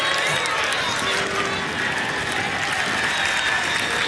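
Ballpark crowd applauding and cheering steadily, a dense wash of clapping with voices mixed in.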